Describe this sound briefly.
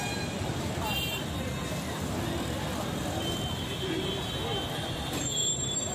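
Busy city road traffic: engines of passing motorbikes and cars, with vehicle horns tooting now and then and people's voices talking in the background.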